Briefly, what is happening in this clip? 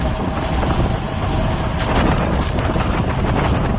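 Wind rushing over the microphone of a camera riding on a racing bicycle, a loud steady roar with a faint constant hum underneath and a few brief ticks.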